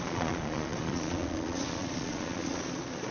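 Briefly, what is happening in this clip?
Hydraulic demolition excavators, among them a Kobelco long-reach machine, breaking up a reinforced-concrete building: diesel engines run with a hum that rises and falls with load, over repeated knocking, cracking and clattering of broken concrete and rubble.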